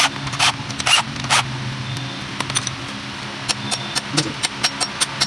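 Hammer tapping on a stripped Hyundai D4BX engine block: a few sharp metallic strikes in the first second and a half, then lighter quick taps and clicks, several a second, over a steady low hum.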